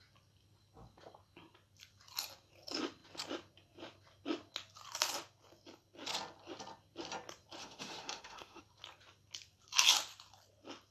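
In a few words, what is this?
chewing food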